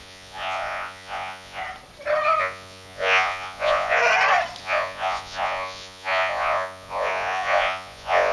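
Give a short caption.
Beagles baying as they run a rabbit's scent.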